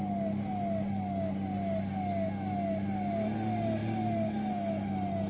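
Fire truck siren wailing in a fast repeating pattern, each sweep falling in pitch, about two a second, over the steady drone of the truck's engine.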